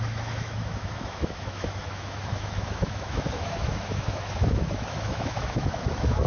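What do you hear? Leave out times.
A motorboat engine speeds up.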